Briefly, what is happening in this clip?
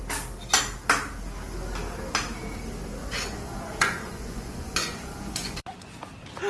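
Clinking and clatter of ceramic dishes and metal cutlery, a dozen or so sharp clinks over a low room hum.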